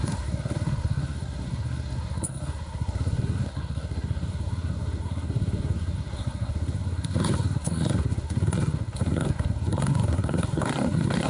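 Trials motorcycle engine running at low revs with a steady, fast pulse. From about seven seconds in, the rider gives a run of short, sharp throttle blips, roughly two a second, as the bike is worked up onto a wooden box step.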